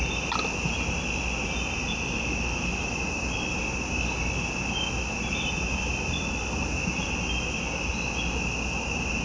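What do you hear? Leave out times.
Crickets trilling in a steady, continuous chorus, over a low background hiss, with scattered faint ticks.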